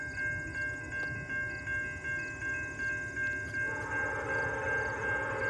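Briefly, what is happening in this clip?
A railroad crossing bell rings steadily while a Norfolk Southern freight train approaches, sounding its horn in two long blasts.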